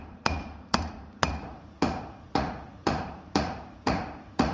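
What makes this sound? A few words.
hammer on anvil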